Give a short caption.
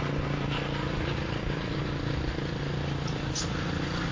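A motor vehicle engine running.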